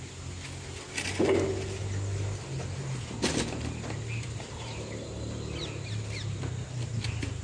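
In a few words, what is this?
pipe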